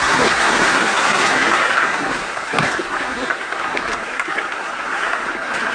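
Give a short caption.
Shallow seawater splashing and sloshing as a surfer wades in pushing a surfboard and starts paddling, a steady wash of water with small sharp splashes through it.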